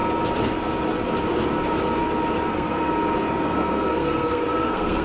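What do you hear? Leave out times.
Tractor engine running steadily while raking hay: an even drone with several held tones over it.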